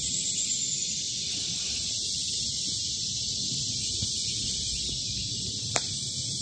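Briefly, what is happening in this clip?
Insects calling in summer vegetation.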